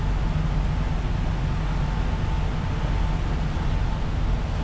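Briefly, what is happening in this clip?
Isuzu Erga city bus running at speed on a wet road, heard from the driver's seat.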